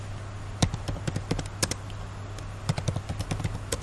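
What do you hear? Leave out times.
Computer keyboard keys clicking in irregular strokes as a phrase is typed, over a steady low hum.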